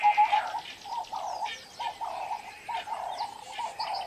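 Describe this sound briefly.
Birds calling in dry savanna bush.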